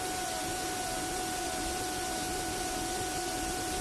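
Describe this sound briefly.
DJ mix fading out on its effects: a steady hiss and a held tone.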